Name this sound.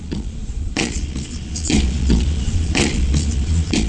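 clock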